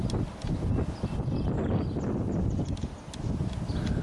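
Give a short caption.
Wind buffeting the camera microphone outdoors, a loud low rumbling noise that swells and dips unevenly throughout.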